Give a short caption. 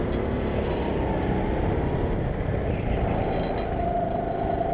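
Go-kart running at speed, heard from the driver's seat.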